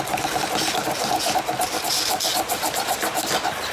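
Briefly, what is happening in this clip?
Crayon scratching back and forth on paper in many quick, short strokes as a small piece of paper is coloured in.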